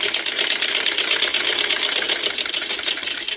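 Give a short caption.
Black domestic straight-stitch sewing machine running, stitching along the edge of a salwar cuff.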